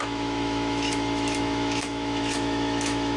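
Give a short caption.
Small 110-volt stick welder trying to strike an arc: irregular sharp clicks and crackles as the electrode is tapped and scratched on a rusty exhaust pipe, over a steady electrical hum. The arc keeps failing to hold, the sign of an underpowered welder.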